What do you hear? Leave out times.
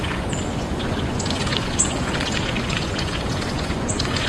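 Mallard ducks dabbling in shallow water: a faint, steady crackle of wet clicks and soft splashes as their bills sift the water and mud.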